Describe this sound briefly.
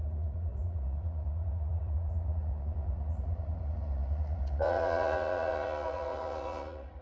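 Norfolk Southern freight train's diesel locomotive rumbling while its air horn blows the grade-crossing signal: two long blasts, a short one.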